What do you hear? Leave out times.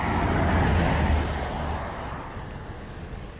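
A road vehicle passing by.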